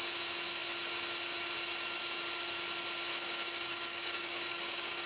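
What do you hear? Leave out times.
Hand drill running a carbide annular cutter into solid cast iron, its motor whining at a steady speed.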